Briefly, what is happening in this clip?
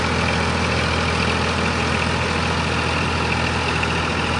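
Sonalika tractor's diesel engine running steadily under load as the cage-wheeled tractor churns through a flooded, muddy paddy field.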